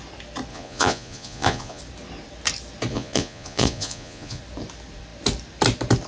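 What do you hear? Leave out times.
Light, irregular clicks and taps of small screws and a screwdriver being worked into an open laptop's chassis, with the battery being handled in place.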